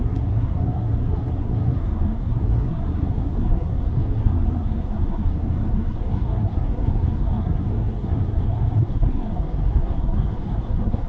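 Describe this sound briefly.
Steady low road and engine rumble of a moving vehicle, heard from inside, with a faint steady whine over it.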